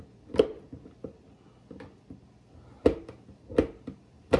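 A butter knife stabbing and chipping at hard cocoa butter in its container to break it into smaller chunks. It makes a run of irregular, sharp knocks with fainter ticks between.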